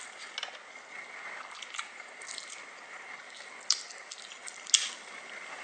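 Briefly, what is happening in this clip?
A person eating dry, sauce-coated Samyang cheese buldak instant noodles: slurping strands in and chewing.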